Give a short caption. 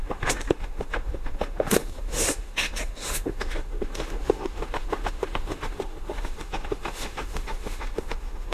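Close-miked biting and chewing of oden: skewered fish balls, fish cakes and fried tofu.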